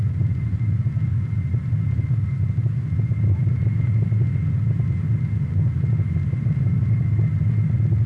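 Steady, loud low drone of aircraft engines in flight, with a faint steady high whine above it.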